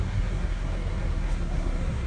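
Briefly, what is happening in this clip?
Alexander Dennis Enviro400 MMC double-decker on a Scania chassis, heard from inside the saloon while under way.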